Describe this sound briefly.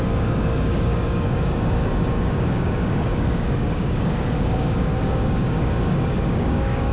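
Honda NT1100's 1084 cc parallel-twin cruising at highway speed, its engine note under heavy wind rush on the microphone. The engine note rises and falls a little as the speed changes.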